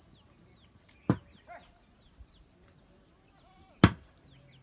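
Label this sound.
insects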